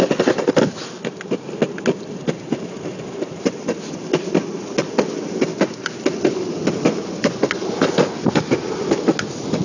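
Longboard wheels rolling on a concrete path, a steady buzzing rumble, with many sharp clicks as the wheels cross the joints between the slabs.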